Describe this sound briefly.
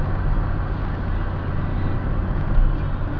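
Car driving, heard from inside the cabin through a budget action camera's built-in microphone: a steady low engine and road rumble with a faint hum.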